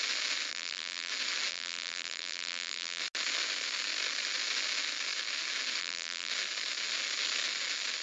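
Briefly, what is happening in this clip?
Steady, dense crackling hiss of the kind laid over old film footage, like a worn record's surface noise.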